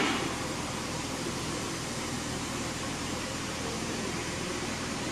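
Steady background hiss with a faint low hum. A short burst of noise comes right at the start.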